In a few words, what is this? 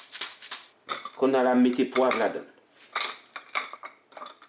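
spice grinder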